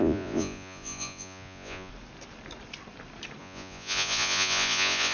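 A knock and ringing clinks of tableware being handled, then about a second and a half of dense crackling rustle near the end.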